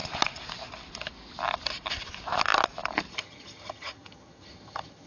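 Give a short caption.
Handling noise on an action camera: a sharp knock.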